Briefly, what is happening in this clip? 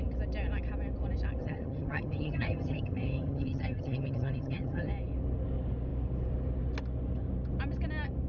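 Steady low rumble of a car's engine and tyres heard from inside the moving car's cabin, under a woman talking.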